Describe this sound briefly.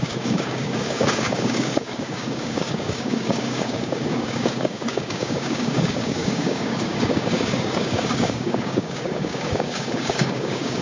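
Snowmobile running at speed over a rough snow track on ice: steady engine and rushing noise with constant knocking and rattling as the machine and its towed wooden sled bounce over the bumps.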